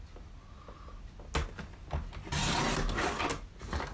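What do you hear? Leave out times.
Cardstock being handled and cut on a paper trimmer.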